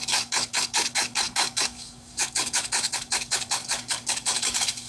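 A thin pointed tool scraping and digging out dry floral foam in quick short strokes, about five or six a second, with a brief pause about two seconds in.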